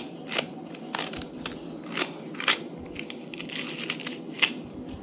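A knife slicing through a fresh leek stalk held in the hand, about ten crisp crunching cuts at roughly two a second, the rings dropping into a stone mortar.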